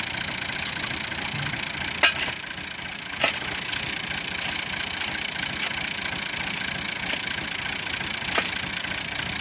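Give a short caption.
New Holland 480 tractor's diesel engine idling steadily, with irregular sharp clinks and scrapes of a spade digging into sand and gravel.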